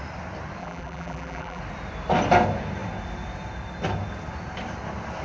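Caterpillar wheeled excavator's diesel engine running steadily, with a loud clank from the bucket working the ground about two and a half seconds in and a lighter clank about a second and a half later.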